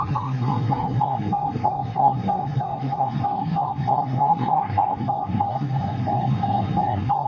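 Glider variometer's audio tone: a continuous tone sliding down in pitch, then a steady train of short beeps about three a second that dips in pitch and rises again near the end. Under it is the steady rush of air around the ASK 21's canopy.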